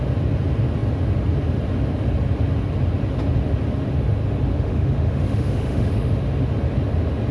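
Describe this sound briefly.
Steady low outdoor rumble of city background noise, with no level-crossing bell ringing.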